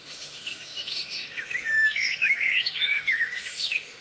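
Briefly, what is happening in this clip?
Small birds singing and chirping, several overlapping at once, in busy bursts with short lulls between them.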